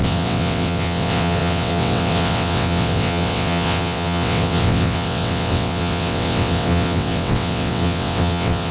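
Stick-welding arc from a Multipro IGBT inverter welder at maximum amperage, burning a 2.6 mm electrode: a steady crackling sizzle with sharp pops, which come more often in the second half.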